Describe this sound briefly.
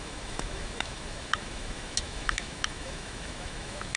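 Scattered sharp ticks, about a dozen at irregular intervals, over a faint steady hiss.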